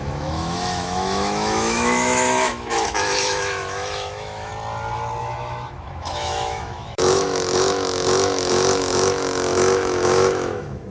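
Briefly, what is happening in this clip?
Sports-car engines, Ford Mustangs among them, accelerating hard and revving.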